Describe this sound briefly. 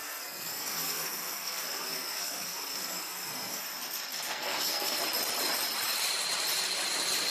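Chain of toppling dominoes and playing cards.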